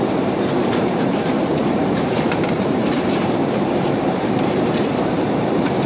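Steady low drone and hiss of a Boeing 787 Dreamliner's cabin in flight, from the engines and the air rushing past the fuselage, with a few faint clicks.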